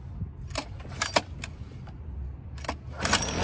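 A few clicks and rattles from handling the outboard, then the Honda 8 hp four-stroke outboard is pull-started and catches about three seconds in, running steadily with its leg in a flush tub of water.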